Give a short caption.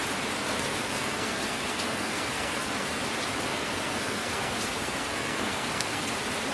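Steady rain falling, an even hiss with scattered faint drop ticks.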